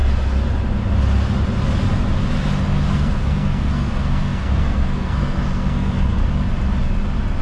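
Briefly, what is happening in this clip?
Refuse collection truck (dustcart) engine running as the truck drives, a steady low rumble.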